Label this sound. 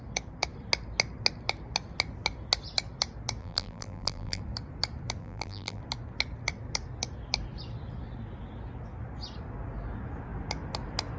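rabbit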